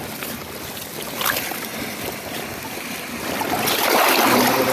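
Shallow water sloshing and splashing around a wading fisherman's legs, quiet at first with one small splash, then louder about four seconds in as the water is churned.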